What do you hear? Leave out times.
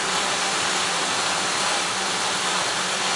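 Welding arc of a torque converter welding machine running a continuous weld on a converter: a loud, steady hiss with no breaks, over a steady low hum.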